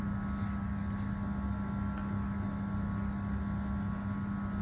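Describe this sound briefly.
Paperboard product box being handled and opened.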